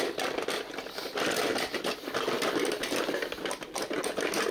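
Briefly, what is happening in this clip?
Diecast metal toy cars clattering against one another and the sides of a plastic tub as they are stirred around: a dense, continuous run of clicks and rattles.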